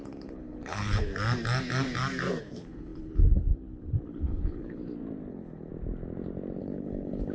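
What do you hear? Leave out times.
Engines of passing motor traffic.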